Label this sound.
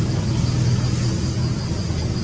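vehicle engine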